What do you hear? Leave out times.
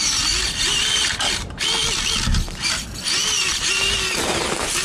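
Orlandoo 1/32 Toyota Tundra micro RC crawler's small brushed motor and gearbox whining in short bursts, the pitch rising and falling as the throttle is worked, with brief pauses between.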